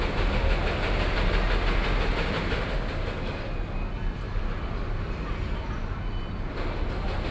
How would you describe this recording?
Sound from station construction